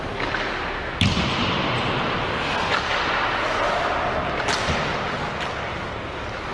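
Ice hockey play: sharp clacks of sticks and puck, the loudest a little under one and a half seconds in and others about three and four and a half seconds in, over the steady hiss of skates and arena noise.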